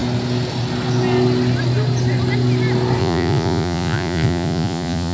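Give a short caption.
Distant propeller-driven aerobatic plane's engine droning steadily overhead.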